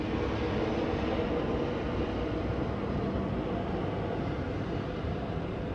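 Gulfstream G650's twin Rolls-Royce BR725 jet engines running in reverse thrust during the landing roll: a steady jet roar with a low hum under it, easing slightly toward the end.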